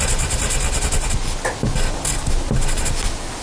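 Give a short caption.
Graphite pencil scratching across drawing paper as a figure is drawn: many short, irregular strokes with brief gaps, and a few longer continuous stretches.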